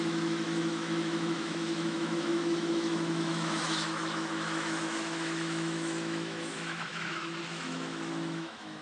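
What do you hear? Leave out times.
Lexus sedan engine held at high, steady revs in a stationary burnout.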